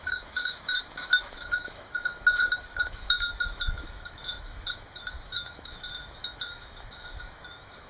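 Hunting dog's collar bell ringing in quick, uneven strokes, several a second, as the dog runs. It is louder in the first half and a little fainter toward the end.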